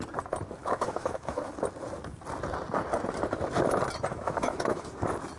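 Soft, irregular clicks and clinks of a steel coyote trap's chain and stakes being handled, with a few light knocks bunched near the middle.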